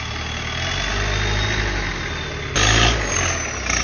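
Off-road competition 4x4's engine running and picking up, with two sudden loud bursts of rushing noise near the end and a faint high whine sliding slowly in pitch.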